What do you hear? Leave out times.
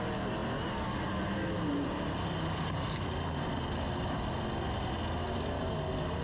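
Onboard sound of a dirt-track sprint car's V8 engine at racing speed, its pitch rising and falling over and over through the laps.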